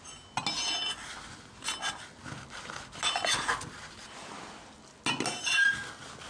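A metal utensil scraping and clinking against stainless steel ring molds while pressing a crushed-biscuit base into them, in four short bouts. A brief metallic ring near the end is the loudest sound.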